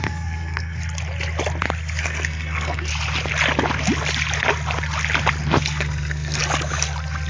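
Water splashing and sloshing in shallow muddy water as hands grope and slap through it, a string of small irregular splashes and drips over a steady low hum.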